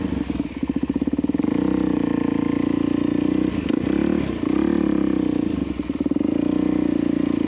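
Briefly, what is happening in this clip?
Motorcycle engine running while being ridden. Its pitch climbs and drops again and again as it revs up and backs off.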